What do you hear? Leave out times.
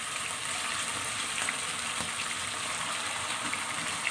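Chicken pieces frying in hot oil in a kadai, a steady sizzle with many small crackling pops, as more pieces are set into the oil one at a time.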